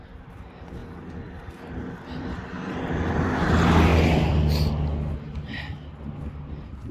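A ute (pickup truck) driving past on a sealed road: engine and tyre noise that builds to a peak about three to four seconds in, then fades away.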